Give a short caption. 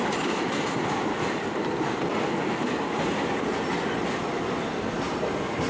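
New York City subway train of R68-series cars rolling slowly through the track switches, its wheels clacking over rail joints and frogs in an uneven run of clicks and knocks.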